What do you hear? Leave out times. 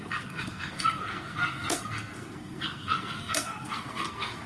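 Meat cleaver chopping raw chicken on a round wooden chopping board.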